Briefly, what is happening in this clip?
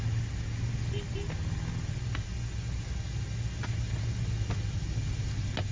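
A steady low rumble.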